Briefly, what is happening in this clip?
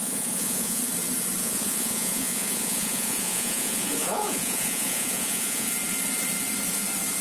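Vorwerk robot vacuum running on carpet: a steady whirr and hiss from its suction fan and brushes, with a low hum.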